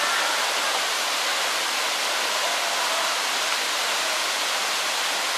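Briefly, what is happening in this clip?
Steady rushing noise of running water, even throughout with almost no low rumble.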